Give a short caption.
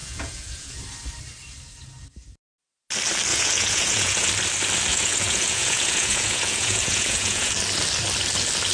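Flour-coated fish fillets frying in shallow oil in a pan, a steady sizzle.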